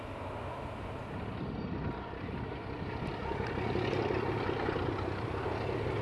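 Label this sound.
diesel locomotive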